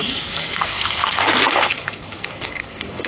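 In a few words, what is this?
water splash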